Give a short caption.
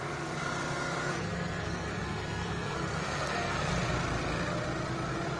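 Tractor engine running under load, driving a PTO-mounted stump grinder whose toothed rotor chews into a tree stump; the grinding noise rises and falls over the steady engine.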